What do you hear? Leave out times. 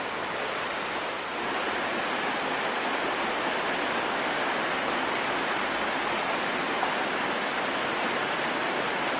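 Waterfall with a steady rush of falling water.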